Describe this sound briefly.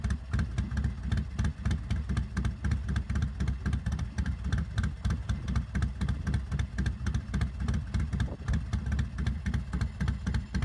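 A 2007 American Ironhorse Lone Star Chopper's carbureted 111-cubic-inch (1,820 cc) S&S V-twin idles steadily through its 2-into-1 exhaust. Its beat is a rapid, even pulsing.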